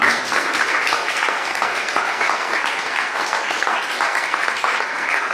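Audience applauding: many hands clapping together, starting sharply and dying away near the end.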